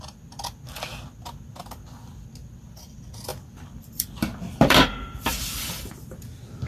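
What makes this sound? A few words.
paper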